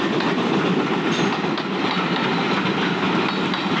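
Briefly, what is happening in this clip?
Two GWR Manor class 4-6-0 steam locomotives double-heading a passenger train.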